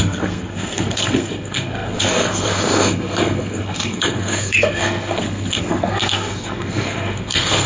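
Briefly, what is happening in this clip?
Eating with the hands: fingers squishing rice and lentil dal on steel plates.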